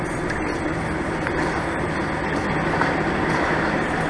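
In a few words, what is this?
diesel engine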